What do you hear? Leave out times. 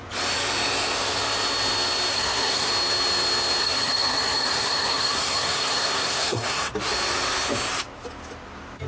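A power tool runs in bursts.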